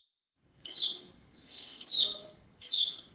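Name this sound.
white-eye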